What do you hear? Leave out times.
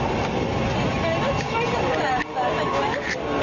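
Indistinct chatter of several voices over the steady drone of an airliner cabin, with a couple of brief handling bumps.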